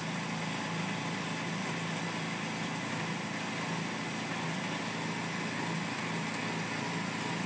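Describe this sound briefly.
A vehicle driving steadily along a gravel road: a constant engine hum with tyre and road noise.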